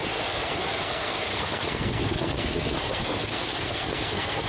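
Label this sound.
wind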